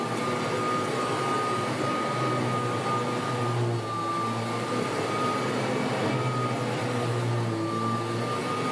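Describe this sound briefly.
1981 Kirby Heritage 1 upright vacuum cleaner running on carpet: a steady motor drone with a constant high whine, its lower tones shifting slightly as it is pushed back and forth.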